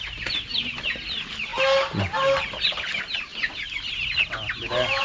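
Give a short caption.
A crate of young local black-breed chickens peeping and cheeping constantly in a dense chorus of short, high, falling calls.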